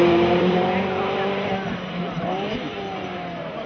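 Ferrari F430's V8 engine at high revs as the race car passes and pulls away uphill. It is loudest at the start and fades, with the pitch wavering up and down around the middle.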